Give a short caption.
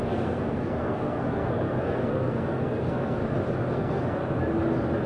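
Steady, low background din of a busy trade-show hall, an even rumble with no clear voices.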